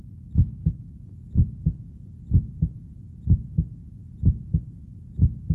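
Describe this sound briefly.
Human heartbeat, slow and steady.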